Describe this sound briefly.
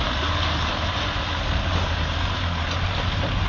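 Swaraj 744 FE tractor's three-cylinder diesel engine running steadily under load, pulling a trolley heavily laden with logs.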